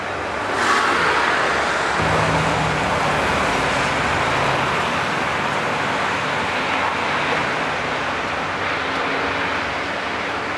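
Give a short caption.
Class 47 diesel locomotive with its Sulzer V12 engine passing close by at the head of a train of engineering wagons.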